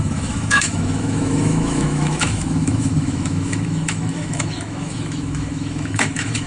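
A low, steady motor hum, louder in the middle and easing near the end, with a sharp click about half a second in and another near the end.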